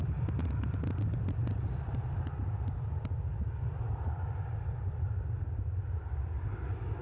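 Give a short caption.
The twin rear-mounted Pratt & Whitney JT8D turbofans of an American Airlines MD-80 run up to takeoff thrust for the takeoff roll.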